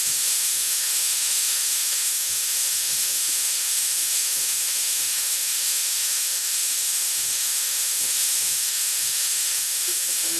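Pork pieces sizzling steadily in hot oil in a nonstick wok, while a plastic spatula stirs and scrapes them around with soft, irregular strokes.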